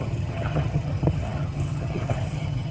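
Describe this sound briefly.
Irregular soft knocks of footsteps and handling bumps as a phone is carried while filming, over a steady low room hum.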